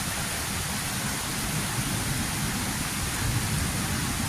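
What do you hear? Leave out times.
Heavy rain falling steadily.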